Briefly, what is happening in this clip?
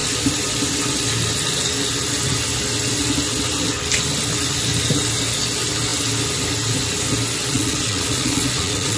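Water running steadily from a sink tap.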